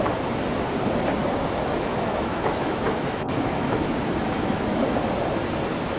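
After-rain city ambience: a steady, even wash of wind and wet outdoor noise, with a few faint ticks scattered through it.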